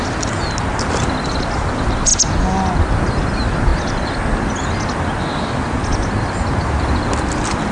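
Open-air ambience: a steady low rumble of wind with faint bird chirps scattered through it, and one sharper, louder chirp about two seconds in.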